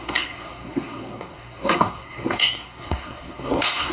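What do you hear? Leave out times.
Mini hockey sticks clacking against each other and against the ball in knee-hockey play: about half a dozen sharp knocks at irregular intervals.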